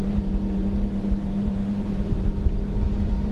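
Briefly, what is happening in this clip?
Outboard motor of a small aluminium boat running under way.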